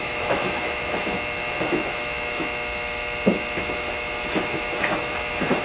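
Steady electrical mains hum from a standard 80% gas furnace powered up in standby, waiting for a call for heat, with a few faint irregular ticks.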